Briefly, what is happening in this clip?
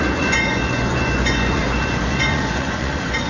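Three GE AC4400CW diesel locomotives running light, rolling past and drawing away.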